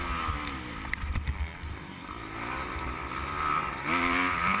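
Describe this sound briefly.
Motocross bike engine revving up and down again and again at race pace, heard close up from a camera on the bike, with low wind rumble on the microphone.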